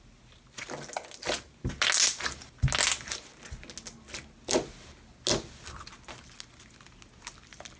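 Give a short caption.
Hands poking, squeezing and folding a thick, glossy peaches-and-cream slime, making sharp clicks and pops.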